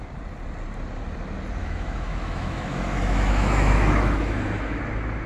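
A road vehicle passing by, its engine and tyre noise swelling to a peak about four seconds in and then fading.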